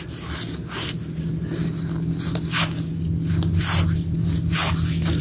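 Cardboard baseball cards being thumbed through and slid off a stack: soft scraping rustles, with a few sharper swishes about two and a half, three and a half and four and a half seconds in. A faint steady low hum runs underneath.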